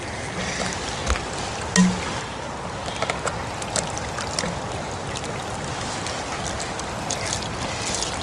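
Shallow spring-fed stream trickling steadily over rocks, with one sharp knock about two seconds in and a few light clicks, as of plastic bottles and a filter hose being handled.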